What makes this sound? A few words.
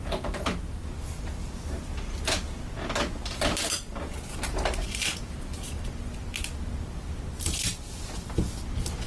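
tape handling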